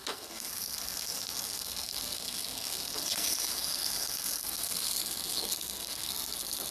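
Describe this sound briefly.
Masala-coated snakehead fish pieces and roe sizzling in mustard oil on a flat tawa, a steady high hiss. A metal spatula clicks against the pan a few times.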